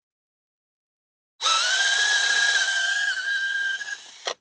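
Cordless DeWalt drill drilling out the rivet that holds a winch relay pack: it starts about one and a half seconds in with a steady high whine that rises slightly as it spins up. It eases off and stops with a short sharp sound near the end.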